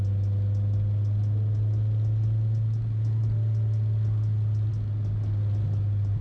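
Honda Civic EK coupe's engine and exhaust droning steadily from inside the cabin while cruising at a constant speed, with a slight dip in level about four and a half seconds in.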